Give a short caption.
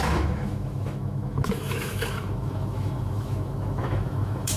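Stainless-steel pressure cooker being closed: a few sharp metal knocks and clatters as the lid and weight are handled and fitted, over a steady low hum.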